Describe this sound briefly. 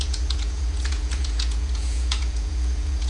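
Computer keyboard typing: irregular key clicks as a short terminal command is typed.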